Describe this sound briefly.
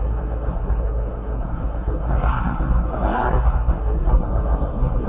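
Steady road and engine noise inside the cabin of a moving car.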